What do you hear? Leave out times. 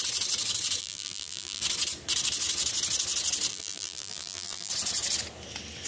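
Fine sandpaper rubbed by hand over a hand plane's wooden knob and tote: stretches of scratchy back-and-forth sanding strokes with short pauses.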